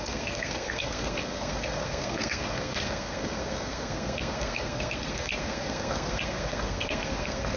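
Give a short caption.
Pomeranian licking soup broth and small bits of food off a spoon, close to the microphone: faint scattered wet licks, smacks and small chewing clicks. A faint steady hum runs underneath.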